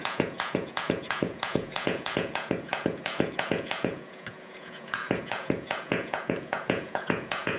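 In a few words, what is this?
oil can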